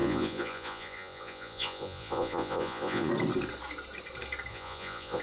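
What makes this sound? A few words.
electric kettle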